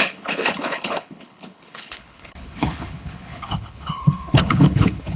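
Light clinks and knocks as pieces of an aluminum scooter deck are handled on a workbench, then the rubbing and knocking of a power cord and its plug being pushed into a wall outlet, with one sharp knock near the end.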